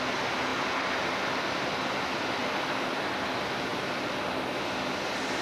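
Steady rushing noise of water churning at the base of the Panama Canal's Miraflores lock gates as they swing open, with a faint low hum underneath.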